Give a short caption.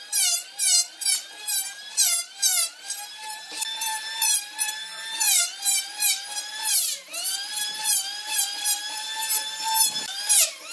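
Electric hand planer shaving the face of a wooden tabletop, its motor whine dipping in pitch and recovering again and again as the blades bite, with a rasp of cutting on each stroke.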